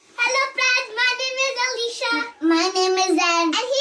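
A child singing a short tune, starting about half a second in, with a long held lower note in the second half.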